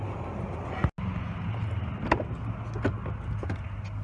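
Car idling: a steady low hum that cuts out for an instant about a second in and then carries on as heard inside the cabin, with a few light clicks and knocks.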